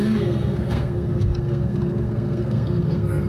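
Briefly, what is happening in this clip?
Engine running steadily at a fast idle.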